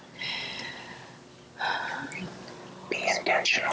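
Hushed, whispered speech with breathy breaths, sparse at first and becoming a quick run of whispered syllables about three seconds in.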